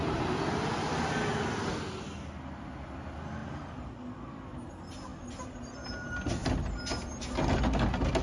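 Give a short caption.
Diesel Mack LR garbage truck at a curbside stop.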